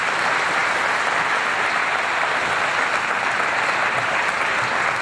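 An audience applauding steadily for an inductee, the clapping carrying on without a break.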